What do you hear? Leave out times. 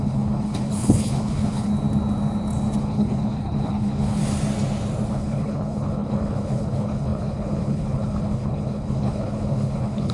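Steady hum of a Stadler Flirt Sm5 electric commuter train standing still, its auxiliary equipment and ventilation running, heard inside the passenger car.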